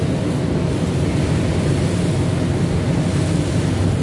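High-pressure water pump and its electric motor running steadily after being switched on, giving a loud, even rushing noise with a low hum underneath.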